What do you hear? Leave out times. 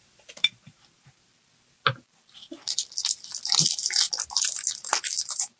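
Plastic piping bag crinkling and crackling as it is squeezed, with thick violet slime glue squelching out of the tip into a glass dish. It comes in three bursts of dense, crackly clicks.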